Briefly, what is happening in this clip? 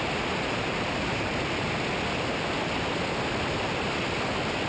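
Loud, steady rush of slipstream wind blasting the microphone at the open door of a jump plane in flight.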